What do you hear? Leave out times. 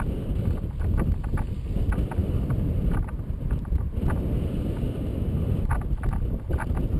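Airflow buffeting the microphone of a camera trailing behind a paraglider in flight: a steady low rumble, with scattered light clicks throughout.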